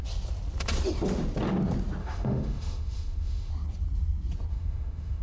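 A door slamming shut about half a second in, followed by a heavier thump with some clatter, over a steady low hum.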